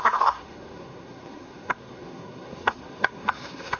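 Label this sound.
ptarmigan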